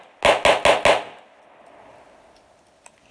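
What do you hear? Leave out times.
Colt 1911 pistol in .22 Long Rifle fired rapidly: about fourteen sharp shots in three quick strings.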